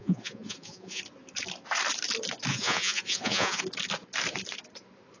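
A hockey card pack's foil wrapper being torn open and crumpled by hand: a quick run of crackling, rustling tears, thickest from about one and a half to four and a half seconds in, then one more brief crinkle near the end.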